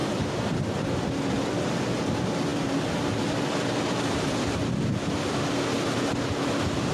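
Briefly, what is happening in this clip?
Sea waves washing against a rocky shore, mixed with wind rumbling on the microphone.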